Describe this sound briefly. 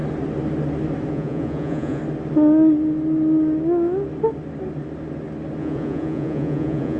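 Steady hum of an electric room fan.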